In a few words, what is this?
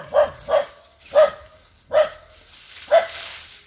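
dog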